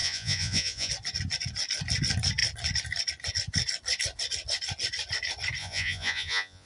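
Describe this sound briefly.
A friction fire roll being rolled rapidly back and forth under a wooden board against concrete.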